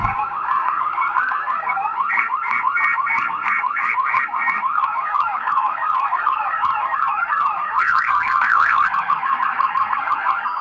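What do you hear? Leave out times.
Car alarm siren cycling through its tone patterns.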